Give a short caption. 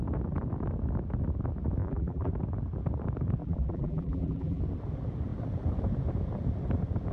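Rita/Windy industrial exhaust fan running behind a louvered grille: a loud, steady rush of air with a low hum, the airflow gusting on the microphone.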